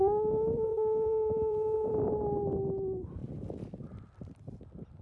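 A person calling cattle with one long, drawn-out, high 'woo' of about three seconds that sags slightly in pitch at the end. Softer rustling follows.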